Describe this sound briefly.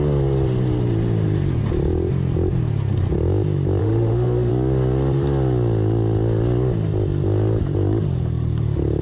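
Race ATV engine revving hard and falling back over and over.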